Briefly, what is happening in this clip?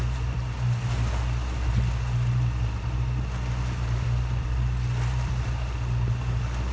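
Motor boat's engine running steadily under way, a continuous low drone.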